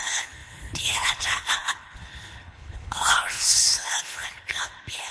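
A woman speaking in a whisper, in short breathy phrases with pauses between them.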